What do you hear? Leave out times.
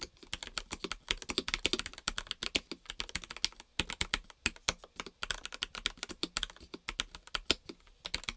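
A stock ProtoArc x RoyalAxe R68 65% mechanical keyboard being typed on quickly and continuously.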